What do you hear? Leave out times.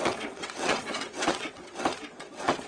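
Double spring pole lathe in use.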